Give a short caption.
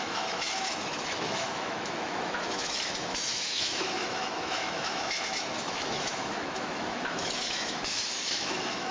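Automatic packaging machine running on a spray-can line: continuous mechanical clatter.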